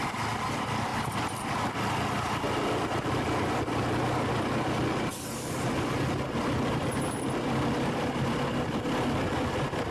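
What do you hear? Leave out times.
Yamaha R15's single-cylinder engine running steadily under way, with road and wind noise on the phone microphone.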